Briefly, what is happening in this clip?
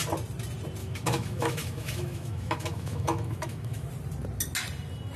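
Irregular metallic clicks and clinks of a 30 mm socket wrench working loose the oil-pan drain plug of a Mercedes ML 250 CDI, over a steady low hum.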